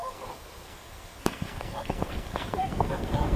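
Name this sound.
horse hooves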